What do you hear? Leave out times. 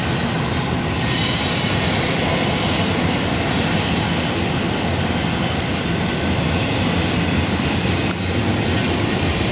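Double-stack container freight cars rolling past on steel rails: a steady rumble of wheels on rail with faint high ringing tones and scattered clicks and clanks from the cars' running gear.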